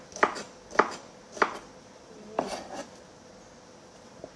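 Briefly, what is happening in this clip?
Knife chopping cucumber on a plastic cutting board.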